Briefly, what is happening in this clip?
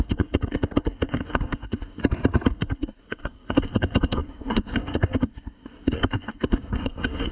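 Rocky Mountain Thunderbolt mountain bike rattling and clattering continuously as it rolls over a rough gravel trail, with dense irregular knocks and clicks from the tyres and frame.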